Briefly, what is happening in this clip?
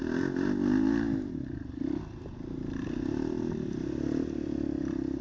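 ATV engine revving up and down under load while churning through mud.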